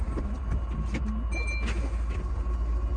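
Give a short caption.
Keihan 8000 series electric train pulling away and accelerating, heard from the driver's cab.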